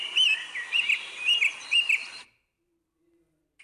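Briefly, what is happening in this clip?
Songbirds chirping and warbling in several separate stretches, cut apart by short silent gaps.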